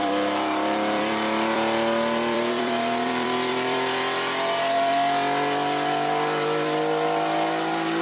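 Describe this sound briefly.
Dodge Stealth Twin Turbo's twin-turbocharged 3.0-litre V6 making a pull on a chassis dyno, its note climbing slowly and steadily in pitch as the revs rise. Boost is held to the 20 psi wastegate spring because the boost-control (MAC) solenoid is dead.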